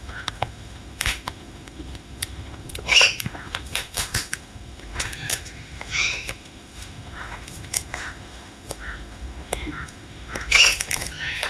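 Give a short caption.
Black cockatoo cracking a walnut shell with its beak: irregular sharp cracks, between scraping and crunching of shell, with a few short chirps.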